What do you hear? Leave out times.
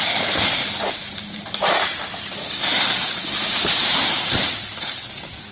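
Oil palm fronds rustling and swishing as a long-pole harvesting sickle (SBL M222A) hacks at them high in the crown.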